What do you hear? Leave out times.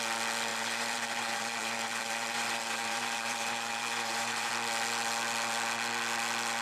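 Homemade jet engine running loud with a steady drone.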